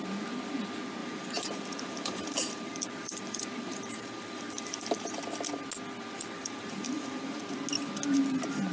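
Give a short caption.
Screwdriver and small metal carburettor parts clinking and tapping during hand disassembly: sharp, irregular clicks spread through.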